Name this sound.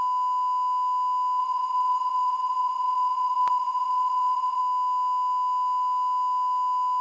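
test tone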